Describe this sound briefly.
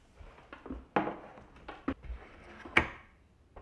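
Metal parts of a white steel countertop organizer clinking and knocking as the frame and panels are handled and fitted together by hand, in irregular knocks.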